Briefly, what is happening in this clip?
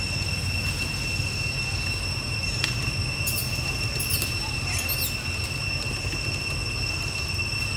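Steady, high, even insect drone over a low rumble.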